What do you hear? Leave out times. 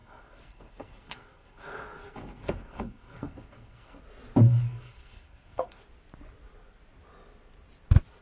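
Irregular knocks, bumps and rustling from someone working by hand and moving about in a cramped crawl space.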